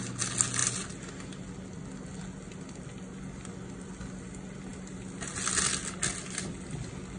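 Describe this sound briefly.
Crepe batter frying in a nonstick pan, crackling and sizzling in uneven spells, over a faint steady hum.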